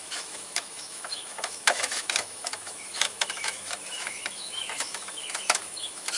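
Scattered light clicks and knocks of hands working the plastic front fender of a Honda GL1500 Gold Wing loose, with a brief flurry of taps about two seconds in.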